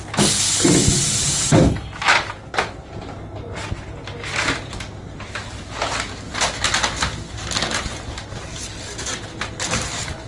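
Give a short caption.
Blister heat-sealing press cycling.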